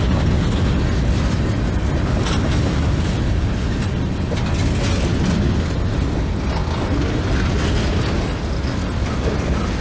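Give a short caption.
Freight cars of a CSX mixed freight train rolling past: a steady low rumble of steel wheels on rail, with irregular clicks and clanks from the wheels and couplers.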